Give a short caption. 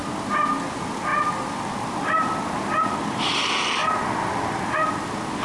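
Five sharp sniffs of menthol nasal snuff being snorted up the nostrils.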